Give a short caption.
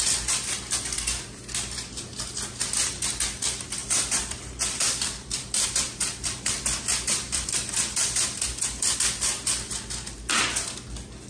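Rapid, irregular clicking and tapping of cats' claws and paws on a hardwood floor as they scramble, pounce and land while chasing a toy.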